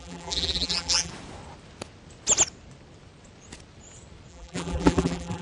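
High chirps and trills of a small forest animal: a rapid high trill ending in a rising note, then a short high chirp falling in pitch. Soft rustling and another high trill follow near the end.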